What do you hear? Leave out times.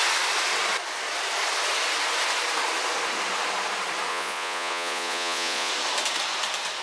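Model railway locomotive, a GWR City class, running along the track hauling express coaches: a continuous rattling rush of motor and wheels on rail.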